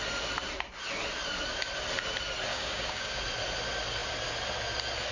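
Electric drive motors and plastic gear trains of a brick-built remote-control bulldozer whining steadily as it drives on its tracks. There is a brief break about half a second in, after which the whine dips in pitch and comes back up.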